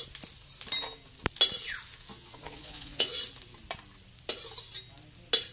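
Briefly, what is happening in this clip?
Metal spatula scraping and clicking against an iron kadai as small fish dry-fry.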